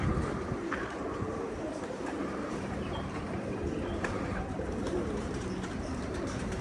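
Many domestic pigeons cooing together, steady throughout, with a few faint clicks.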